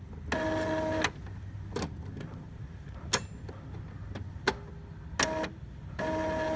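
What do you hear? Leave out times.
Epson L-series ink-tank inkjet printer running a print-head cleaning cycle to clear clogged nozzles.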